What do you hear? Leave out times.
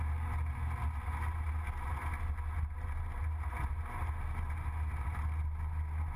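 Gilera Runner 180 scooter engine running steadily at cruising speed, a constant low drone with rushing noise from the ride, its pitch drifting only slightly with the throttle.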